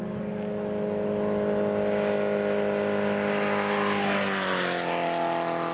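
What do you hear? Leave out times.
Midget race car engine running at high revs as the car passes by.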